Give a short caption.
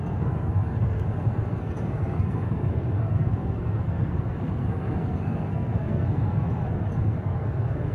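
Steady low rumble of road and engine noise inside a moving car's cabin, even throughout with no sharp events.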